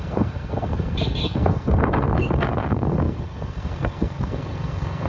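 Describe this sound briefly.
Motorcycle riding noise: engine and road rumble with wind buffeting the microphone.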